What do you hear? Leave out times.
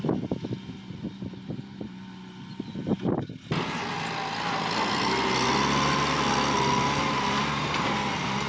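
Kubota tractor's diesel engine running steadily under load as it pulls a disc plough through the soil.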